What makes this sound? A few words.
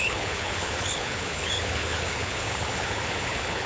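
animal chirps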